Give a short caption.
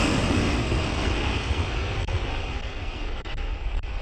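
The four Pratt & Whitney TF33 turbofan engines of a Boeing E-3A Sentry AWACS on final approach.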